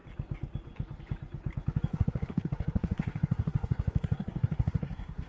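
A small single-cylinder engine running steadily with a rapid, even knock of about a dozen beats a second; it gets louder about one and a half seconds in, as if coming closer.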